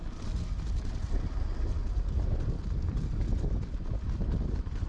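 Wind buffeting the microphone of a chest-mounted camera on a moving mountain bike, with the tyres rumbling and the bike rattling over a grassy track; a short burst of hiss about half a second in.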